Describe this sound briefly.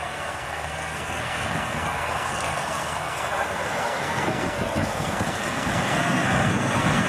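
Heavy farm machinery running steadily in a harvested corn field: a tractor hauling a loaded grain trailer.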